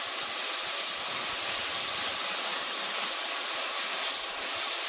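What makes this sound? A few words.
steam locomotive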